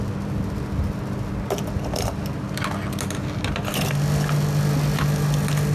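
Scattered light clicks and taps of metal motor-fader units and multimeter test probes being handled and set down on a metal workbench, over a low steady hum.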